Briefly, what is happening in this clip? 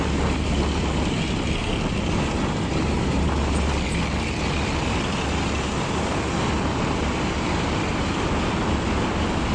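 Steady road and traffic noise inside a road tunnel, heard from a moving vehicle: tyre and engine noise echoing off the tunnel walls.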